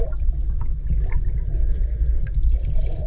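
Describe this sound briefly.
Water heard through a camera held underwater: a constant low rumble of surge, with irregular bubbling and gurgling crackles.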